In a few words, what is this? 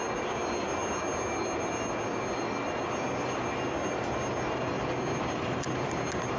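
electric train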